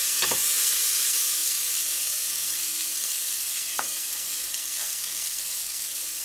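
Onions, garlic and tomato paste sizzling in hot oil in a stainless steel pot, with a wooden spatula scraping through them about half a second in and one sharp knock of the spatula on the pot about four seconds in.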